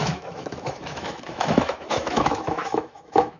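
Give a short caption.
Cardboard box and packing material rustling and scraping as a boxed unit is handled and lifted out, with scattered sharp knocks.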